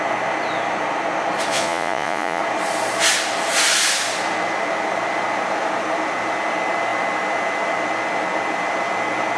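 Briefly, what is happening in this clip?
Taiwan Railway E200-series electric locomotive standing with its cooling blowers running, a steady whirring drone with a faint high whine.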